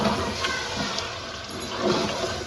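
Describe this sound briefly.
Chicken pieces sizzling in oil and masala in a pot, stirred and scraped with a wooden spatula.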